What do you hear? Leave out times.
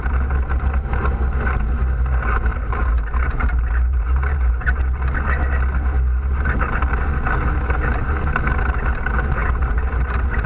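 ATV engine running steadily while the machine rides a rough dirt trail, picked up by a camera mounted on the ATV itself, with a deep, constant drone and some rattle.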